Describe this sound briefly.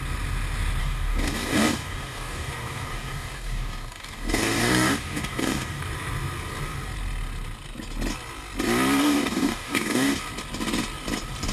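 Yamaha YZ250 two-stroke dirt bike engine revving up in repeated bursts as it is ridden over a rough dirt track, with wind rumbling on the microphone.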